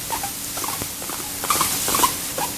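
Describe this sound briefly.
Guinea pig making soft contented sounds while being stroked.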